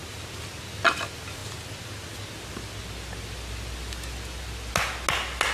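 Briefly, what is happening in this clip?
Kindling being split on a chopping stump.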